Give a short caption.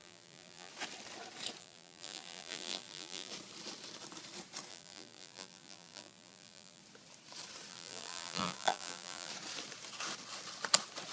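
A pet hedgehog rummaging through dry wood-shaving bedding: the shavings rustle and crunch in bursts, with scattered sharp crackles and clicks.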